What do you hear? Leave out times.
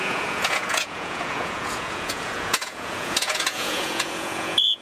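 Rice-puffing pressure cooker running with a steady mechanical noise.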